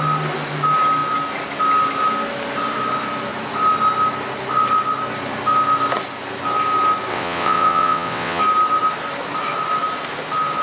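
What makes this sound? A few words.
reversing alarm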